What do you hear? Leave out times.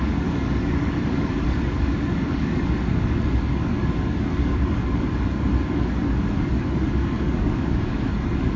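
Boeing 787-10 cabin noise while taxiing after landing: a steady low rumble from the jet engines at idle and the rolling airframe, with a faint steady whine above it, heard from inside the cabin.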